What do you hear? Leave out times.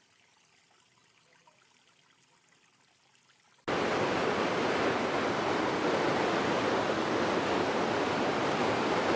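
A small creek cascade trickling softly over rocks.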